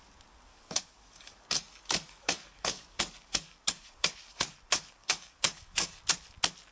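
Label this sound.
tamping board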